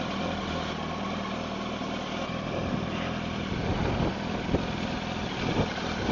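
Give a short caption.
Motorcycle engine running at low speed as the bike rolls in and slows.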